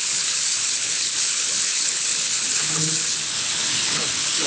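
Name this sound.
conveyor belt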